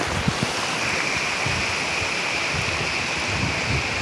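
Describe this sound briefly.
Steady rush of a rocky mountain stream, with footsteps on a dirt trail and wind buffeting the microphone.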